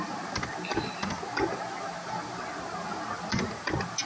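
A few faint, scattered computer keyboard key presses, single sharp clicks with gaps between them, the loudest about three and a half seconds in.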